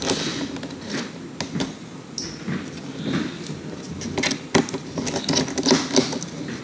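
Scattered small clicks and taps from hands and a small Phillips screwdriver working on a MacBook Pro's aluminium bottom case and its tiny screws. Two sharper clicks come about five and a half seconds in.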